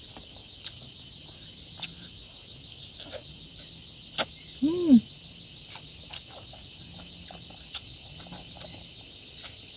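Eating by hand with the mouth close to the microphone: scattered small smacking and chewing clicks, and a short hummed "mm" about four and a half seconds in, over a steady high drone of crickets.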